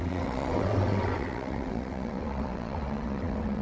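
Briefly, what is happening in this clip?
Motor vehicle engine running nearby amid traffic noise.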